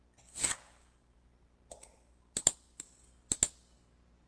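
Clicks of a computer mouse and keyboard: a short soft hiss about half a second in, then a handful of sharp clicks, several coming in quick pairs, as a CAD command is entered and points are picked.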